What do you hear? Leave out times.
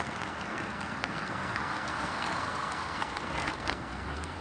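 Riding a bicycle beside a highway: a steady rush of wind and tyre noise with frequent sharp rattles and knocks as the bike goes over rough ground, and car traffic passing on the road alongside.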